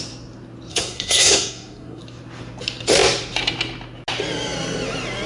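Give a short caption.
Small electric motors of a scale model tank's autoloader whirring in two short runs, with sharp mechanical clicks and clacks as the loading mechanism cycles.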